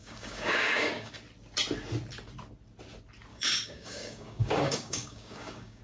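Close-miked eating of seafood boil food: a soft wet mouth sound about half a second in, then a few sharp crunches and clicks around the middle.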